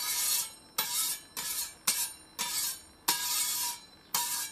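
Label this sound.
scraper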